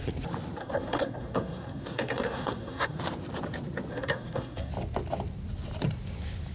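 Nut driver taking the screws out of a refrigerator's rear access cover: faint, irregular clicks and small scrapes of metal on metal.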